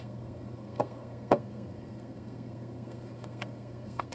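Sharp clicks and light taps as the partly disassembled plastic body of a Canon VIXIA HF G30 camcorder and a small precision screwdriver are handled and set down on a hard work surface. The loudest click comes about one and a half seconds in, with a few smaller ticks near the end, over a faint steady hum.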